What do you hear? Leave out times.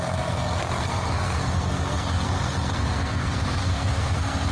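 Vehicle engines running.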